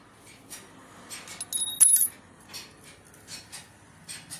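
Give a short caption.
Metal parts and tools clinking and tapping while a tractor steering box is assembled by hand.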